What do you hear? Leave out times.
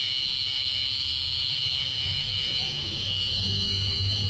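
Tattoo machine running on skin, a steady high-pitched buzz.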